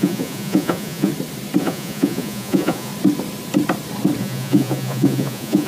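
Handmade wooden Kairos pendulum clock ticking faintly and steadily, about two ticks a second, its wooden escapement clicking on each swing of the pendulum.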